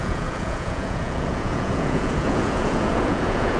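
Steady wind and road noise from a moving motorcycle: air rushing over the rider's microphone with the engine and tyres underneath.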